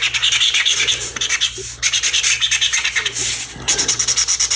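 Black marker scribbling on cardboard in quick, repeated back-and-forth strokes while colouring in an area, with a brief pause about two seconds in.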